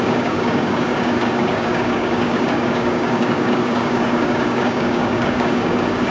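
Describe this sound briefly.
Microwave oven running: a steady electrical hum with two low held tones over the even whir of its fan.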